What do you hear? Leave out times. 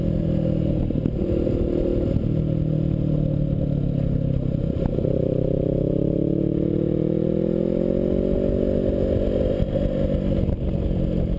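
BMW 650GS motorcycle engine running under way, its revs repeatedly rising and falling as it is ridden through a series of bends, over a steady low rumble of road and wind noise.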